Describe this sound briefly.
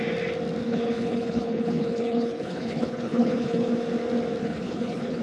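A tugboat's diesel engine running steadily under load while pushing a barge, a constant hum with water rushing along the hull.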